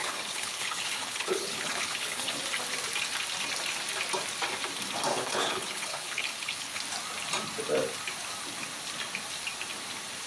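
French fries deep-frying in hot oil: a steady crackling sizzle, broken by a few sharp knocks, the loudest about five and a half seconds in.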